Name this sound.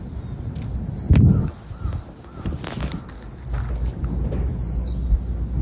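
bird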